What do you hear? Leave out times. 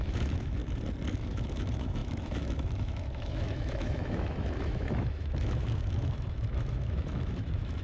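Dualtron Raptor 2 electric scooter riding on a paved path: heavy wind noise on the low-mounted camera's microphone over a steady tyre rumble on the asphalt.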